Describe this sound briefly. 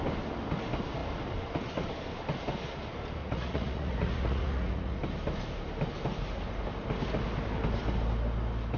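Freight train rolling past, wheels clicking repeatedly over the rail joints above a continuous heavy rumble.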